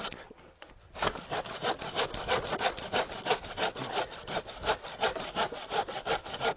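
Hand saw cutting through a wooden board in quick, even back-and-forth strokes, about four or five a second. There is a brief pause about half a second in, then steady sawing.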